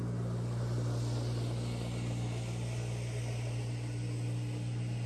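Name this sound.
vehicle engine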